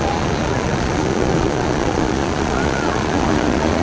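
Steady, loud rushing noise, even and without any beat.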